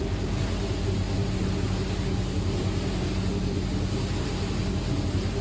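Chili pepper dry cleaning machine running steadily, with a constant low motor hum and a continuous noise as chili peppers tumble over its perforated stainless-steel screen.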